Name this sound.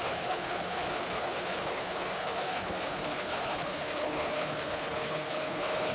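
race car engine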